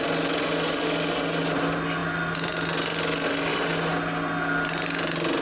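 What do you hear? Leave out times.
Wood lathe running with a spindle gouge cutting into the spinning pendant blank: a steady motor hum under a rough, rapid rattling scrape. The cut is interrupted because the gouge meets an off-centre domed surface for only part of each turn.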